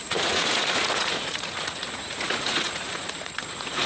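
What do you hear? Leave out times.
Leaves and stems of bankside swamp plants rustling and crackling as hands pull through them to free a snagged fishing line. A steady high insect whine runs underneath.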